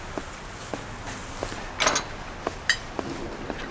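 Footsteps on a hard floor, a knock about every half second, with a short ringing clink about two and a half seconds in.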